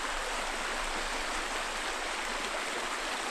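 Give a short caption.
A shallow, rocky creek rushing over stones in small rapids: a steady, even rush of water.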